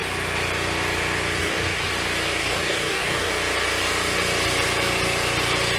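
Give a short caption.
Turbosawmill M12 Warrior 12-inch swingblade sawmill running steadily, its engine under load as the circular blade saws along the log while the carriage travels down the rails.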